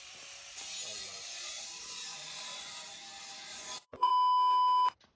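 A loud, steady beep tone, a censor-style bleep, lasting just under a second about four seconds in. Before it comes a steady hiss.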